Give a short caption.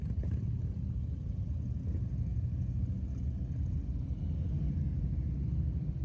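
Many police motorcycles riding slowly past in a column, their engines running with a steady low drone.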